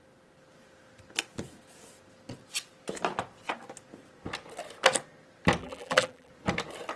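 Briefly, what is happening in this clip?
Cardstock being handled by hand.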